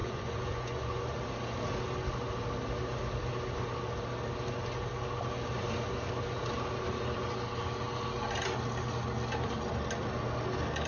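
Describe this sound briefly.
Small electric metal-cutting band saw running steadily, its blade slowly cutting through a flat metal bar while water from a hose pours onto the cut as coolant.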